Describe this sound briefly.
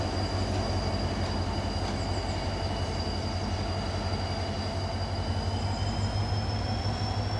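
Irish Rail 071 Class diesel locomotive, with an EMD 12-645 V12 two-stroke engine, running as it hauls a train slowly toward the listener.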